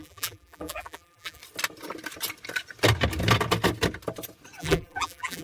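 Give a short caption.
Irregular clicks, clinks and knocks of hand tools, hardware and wiring being handled as a soft starter's wire harness and line and load connections are tightened down.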